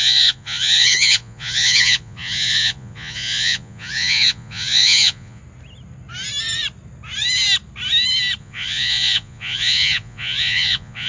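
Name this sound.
myna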